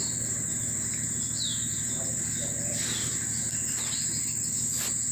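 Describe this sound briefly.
Steady high-pitched drone of an insect chorus, with short falling chirps scattered through it and a few faint clicks.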